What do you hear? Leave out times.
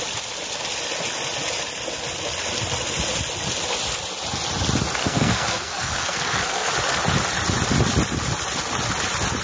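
Small rock waterfall running low, its thin streams splashing into a shallow pool with a steady rushing hiss.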